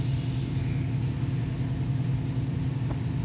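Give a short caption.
A steady low mechanical hum.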